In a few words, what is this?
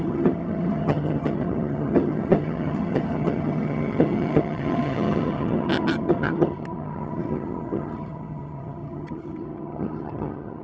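electric train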